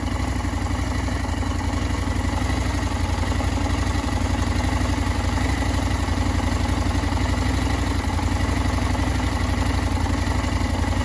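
KTM 890 Adventure motorcycle's parallel-twin engine running steadily at an even speed.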